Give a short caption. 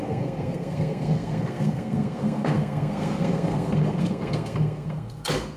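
The eight wheels of a heavy longarm quilting carriage rolling along the metal tracks of the frame, a steady rumble. The wheels are pushing the tracks into parallel.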